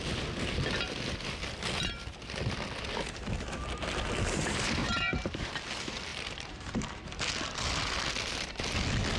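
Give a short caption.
Hands rummaging through a bin of mixed secondhand goods: continual rustling and shuffling, with clinks and clatters of hard objects knocking together.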